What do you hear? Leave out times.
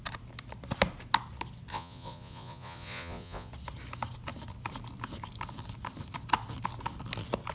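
Hand screwdriver driving the screws that fix a Dyson V6 battery pack to the vacuum's plastic body. Faint scattered clicks and scrapes of the screwdriver and of plastic being handled.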